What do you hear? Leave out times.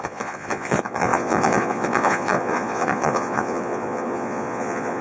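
A cat's claws and paws picking and scratching at a corrugated cardboard scratcher.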